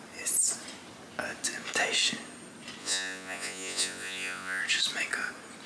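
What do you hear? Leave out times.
A man whispering close to the microphone, in short breathy phrases with pauses between them.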